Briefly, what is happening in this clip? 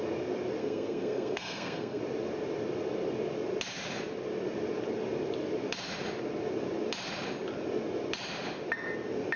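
A hand hammer strikes a handled top tool laid on hot wrought iron on the anvil.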